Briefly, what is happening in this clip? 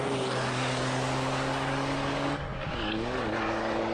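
Toyota GR Yaris rally car's 1.6-litre turbocharged three-cylinder engine at full stage pace.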